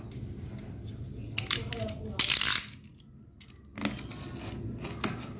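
A utility knife cutting into a tape-wrapped cardboard tube. A few sharp clicks come first, then a short, loud scraping cut about two seconds in, and rustling handling and slicing near the end.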